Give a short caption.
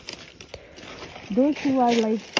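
Leaves and stems rustling, with a few sharp snaps, as nettle leaves are picked by hand in thick undergrowth.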